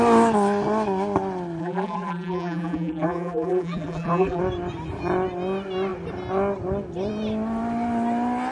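Race car engine running hard on a slalom run, its revs repeatedly dipping and rising as the car works through the course. There are a couple of brief tyre squeals.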